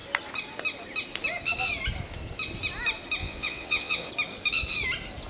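Birds calling in the background: runs of short, high, hooked chirps repeating several times a second, with a few faint clicks.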